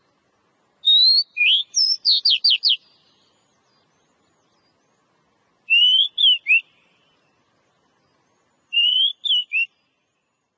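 Female Oriental magpie-robin calling in three bursts of clear whistled notes. The first comes about a second in: a rising whistle followed by a quick run of short falling notes. Two shorter groups of three notes follow, one after a pause of several seconds and another near the end.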